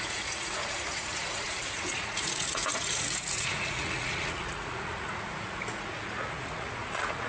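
Kitchen tap water running into a bowl of cut carrots and potatoes in a stainless steel sink as they are rinsed. The flow stops about four and a half seconds in, and a short knock follows near the end.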